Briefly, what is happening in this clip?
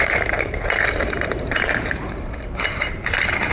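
The old belt tensioner pulley from a 2017 Honda Accord 2.4L, spun and turned by hand.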